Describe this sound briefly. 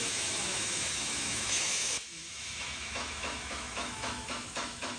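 CNC plasma cutter cutting sheet metal, the torch's arc and air making a steady, loud hiss.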